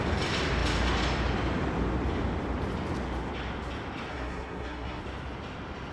Schwebebahn: Hbf
Die Wuppertaler Schwebebahn (offizieller Name Einschienige Hängebahn System Eugen Langen) ist ein um 1900 von MAN konstruiertes und erbautes, 1901 freigegebenes und bis heute in Betrieb stehendes Nahverkehrssystem im Stadtbereich von Wuppertal. Das System war ursprünglich auch für viele andere Städte geplant, so existierten beispielsweise Pläne für Schwebebahnen in Hamburg, Berlin, London und den deutschen Kolonialgebieten.
Nähe Hauptbahnhof